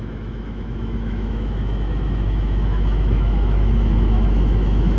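ZDM-5 narrow-gauge diesel locomotive's engine running as the locomotive moves slowly, a steady low rumble that grows gradually louder as it draws closer.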